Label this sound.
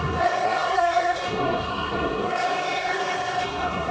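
horn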